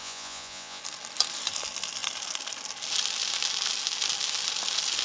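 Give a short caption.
Steak sizzling in a frying pan over a gas camping stove.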